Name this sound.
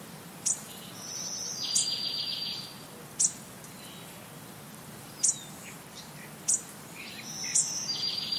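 bird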